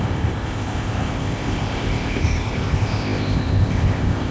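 Street noise with motor traffic: a steady low rumble with no distinct events.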